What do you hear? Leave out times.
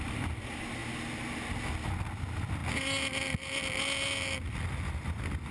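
Jump plane's engine and propeller running steadily with wind rushing through the open door.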